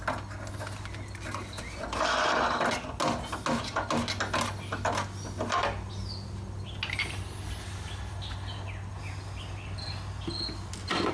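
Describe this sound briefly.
Irregular clicks, taps and knocks of hands and small tools working loose a motorcycle's front fender and its brake-line and speedometer-cable brackets, in scattered clusters over a faint steady low hum.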